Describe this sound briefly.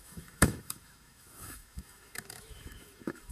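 Handling noises from a cardboard parcel being opened: scattered light clicks and scrapes.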